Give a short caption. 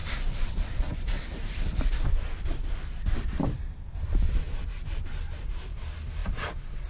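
Hand-held leather brush scrubbing a leather car seat wet with spray cleaner: a steady back-and-forth scratchy rubbing of bristles on leather, working grime out of the pores.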